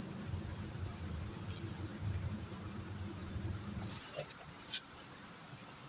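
Insects in the riverside forest droning steadily at one high pitch, with a low rumble under them that fades out about halfway through; the sound drops away right at the end.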